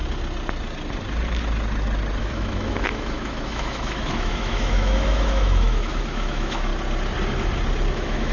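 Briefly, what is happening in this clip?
A car engine idling steadily, with a few faint clicks over it.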